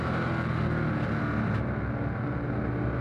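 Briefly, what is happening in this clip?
1957 Corvette's fuel-injected 283 V8 race engine pulling hard under racing acceleration, heard from inside the cockpit.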